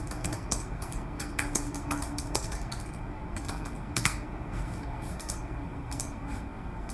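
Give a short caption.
Typing on a computer keyboard: a run of irregular key clicks.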